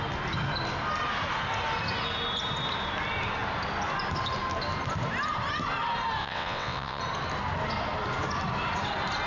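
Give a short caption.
Indoor volleyball match in a large, echoing gym: a steady din of players' and spectators' voices, with the ball thudding off hands and floor and athletic shoes squeaking on the court.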